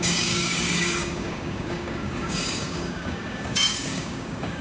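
Passenger coaches of a locomotive-hauled train rolling slowly into a station, wheels squealing on the rails in repeated high-pitched screeches: one about a second long at the start, shorter ones around the middle and near the end. A steady low hum and rumble runs under them.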